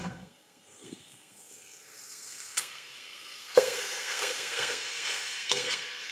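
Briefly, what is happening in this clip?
Chopped onions and browned ground beef sizzling in a hot pan while a utensil stirs and scrapes the bottom.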